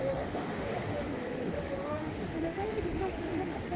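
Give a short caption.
Steady rush of surf washing on the shore.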